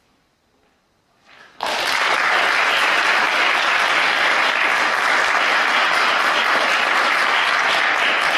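Audience applauding after a brief hush; the clapping starts suddenly about one and a half seconds in and keeps up steadily.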